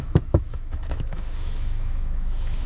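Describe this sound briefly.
Scattered clicks and knocks from a Chery Tiggo 7 Pro's cargo area being handled, its retractable luggage cover included, over a steady low rumble.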